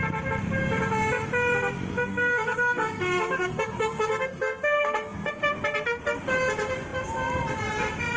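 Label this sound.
bus horn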